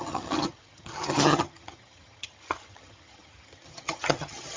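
A folding knife blade slitting packing tape along the seam of a cardboard box in scraping strokes, the second and loudest about a second in, with a few light ticks. Near the end the cardboard flaps are pried and pulled open with a scrape and a sharp click.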